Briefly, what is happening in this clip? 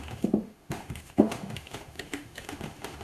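Metal fork and spoon stirring in a glass bowl, a quick run of clicking taps and scrapes against the glass as flour is worked into a milk-and-yeast mixture to make dough.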